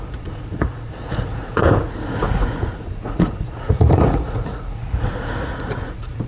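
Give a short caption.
Scattered sharp clicks and taps of small metal brake parts and snap ring pliers being handled while a Brembo front master cylinder is reassembled. Four louder clicks stand out among fainter ones.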